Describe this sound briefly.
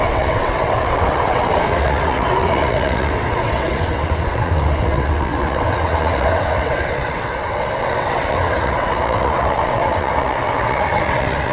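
A freight train of container wagons rolls steadily past at close range.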